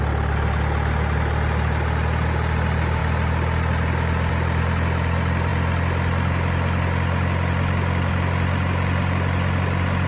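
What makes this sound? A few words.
truck engine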